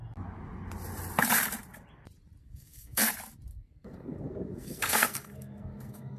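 Dry mesquite pods dropped by the handful into a plastic bucket, clattering onto the pile three times about two seconds apart.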